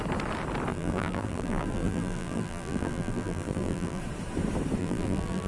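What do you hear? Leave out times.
Bus running along a hill road, heard from inside the cabin: a steady low engine and road rumble, with wind buffeting the microphone at the window.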